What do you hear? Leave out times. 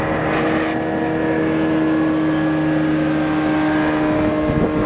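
Guzzler vacuum unit on a vacuum truck running steadily under suction, a loud machine drone with a steady whine.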